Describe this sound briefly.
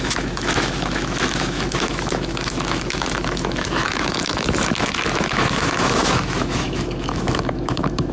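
Plastic bag of pre-shredded cheese crinkling and rustling as it is handled and the shreds are shaken out into a bowl.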